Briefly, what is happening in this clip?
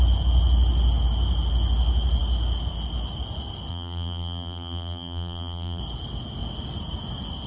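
Cicadas droning in one steady, unbroken high-pitched tone over a faint even hiss.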